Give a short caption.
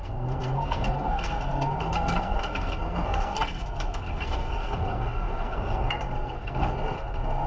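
Vauxhall Nova's 1.6 8-valve four-cylinder engine heard from inside the cabin, driven hard on a rally stage: the engine note repeatedly climbs in pitch and drops back through the gear changes. Many sharp clicks and knocks of stones and grit hit the underside throughout.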